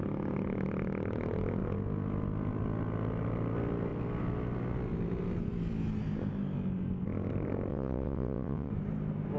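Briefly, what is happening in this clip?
Single-cylinder four-stroke engine of a 2012 Honda CG Fan 150 with an aftermarket Torbal Racing exhaust, heard from on the bike while riding. Its pitch climbs under throttle and drops again through repeated gear changes, with a few short knocks along the way.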